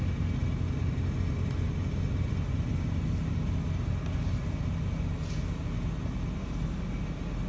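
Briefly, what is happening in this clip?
A steady low hum with a rumble beneath it, unchanging throughout.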